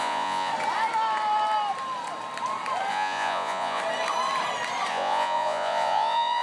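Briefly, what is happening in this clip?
Parade crowd cheering and whooping, many voices yelling over each other with rising and falling whoops.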